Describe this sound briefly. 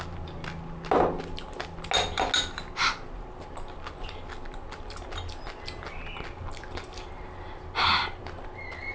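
A few sharp, isolated clicks and clinks of glass dishes on a wooden table.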